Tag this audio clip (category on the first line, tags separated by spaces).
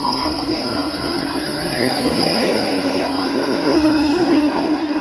Soundscapes > Urban
rail tram tramway